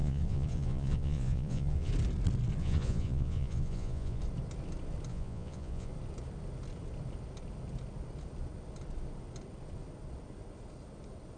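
Car interior road noise: a low rumble of engine and tyres rolling on packed snow, easing off over the second half as the car slows down.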